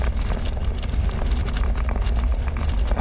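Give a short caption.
Wind rushing over an action camera's microphone in an open-top convertible at road speed: a loud, steady low rumble with frequent gusts of buffeting, car and road noise mixed in beneath.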